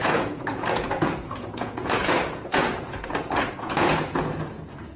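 Stiff clear plastic packaging crackling and rustling as a toy car is worked out of its moulded tray, in a run of irregular crinkles with louder ones about two, three and four seconds in.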